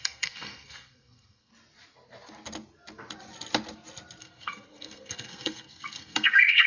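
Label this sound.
bulbul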